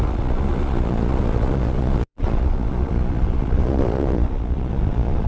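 Motorcycle riding at speed at night: a steady rush of wind on the microphone over engine and road noise. The sound cuts out completely for a moment about two seconds in.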